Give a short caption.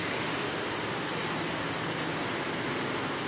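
Steady rumbling hiss of classroom background noise, with no single clear event.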